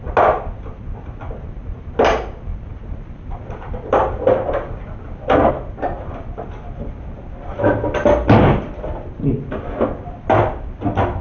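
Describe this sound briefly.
Plastic housing of an old flat-panel PC monitor being pried apart with a screwdriver: irregular sharp clicks and snaps as the case clips give, with a few louder cracks and knocks.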